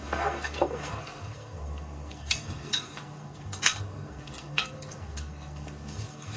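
Knife and fork clinking and scraping on a ceramic plate while cutting a grilled pork steak: a scattering of short, sharp clicks, roughly one a second.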